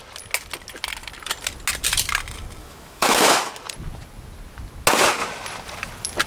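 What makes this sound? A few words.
pistol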